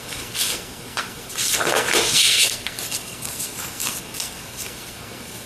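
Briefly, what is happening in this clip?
Cardstock pages being handled on a cutting mat: scattered paper rustles and light taps as sheets are lifted, slid and set down.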